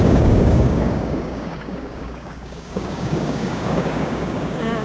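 Small surf breaking and washing up the beach at the waterline, with wind rumbling on the microphone. One wash swells loud at the start and fades over the next two seconds, and another rushes in suddenly about three seconds in.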